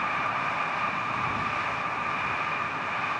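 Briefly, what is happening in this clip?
F-16 Fighting Falcon's jet engine running at ground idle, kept running for hot-pit refuelling.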